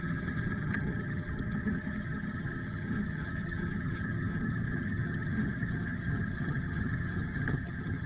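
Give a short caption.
Bicycle descending on a handlebar-mounted camera: wind rushing over the microphone and tyres rolling on the road.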